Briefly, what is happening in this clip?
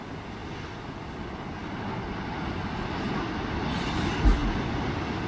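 Ocean surf breaking against coastal rocks.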